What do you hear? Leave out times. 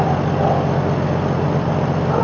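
A Jeep engine idling steadily, with faint voices in the background.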